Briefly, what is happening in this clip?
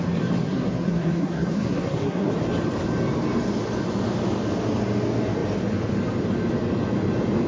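Stainless-steel passenger cars rolling past close by: a steady rumble of wheels on the rails with a low hum and scattered sharp clicks.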